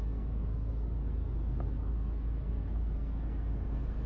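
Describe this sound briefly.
Steady low rumble of road traffic with a constant engine hum underneath, unchanging throughout.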